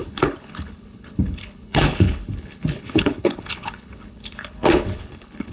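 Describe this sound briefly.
Partly water-filled plastic soda bottle being flipped and knocking onto a small wooden table and the floor.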